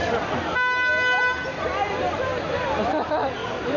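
A car horn sounds once, a single steady toot of just under a second, about a second in, over a crowd's talking voices.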